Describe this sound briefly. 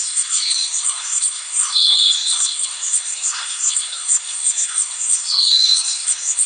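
Ambient forest soundscape: a steady, fast-pulsing high insect chorus.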